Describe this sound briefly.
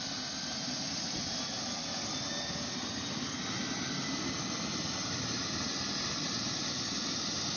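Eurocopter EC135 air ambulance helicopter running on the ground with its rotor turning: a loud, steady turbine whine over rotor noise.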